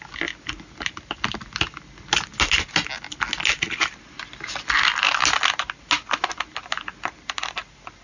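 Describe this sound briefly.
Scissors snipping and clicking at the plastic fastenings that hold a doll to its cardboard backing, with crinkling and rustling of the card and packaging as it is handled. Irregular sharp clicks throughout.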